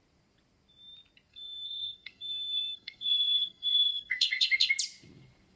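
Common nightingale singing. After a short pause come about four long, pure whistles on one pitch, each louder than the last. They are followed by a quick burst of about five loud, sharp notes that sweep downward, ending about a second before the close.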